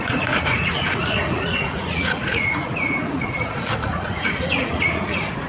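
Knife slicing raw green plantain on a wooden chopping board: a handful of sharp, irregular taps of the blade against the board, the loudest about one and two seconds in. Short bird chirps repeat through the middle of it.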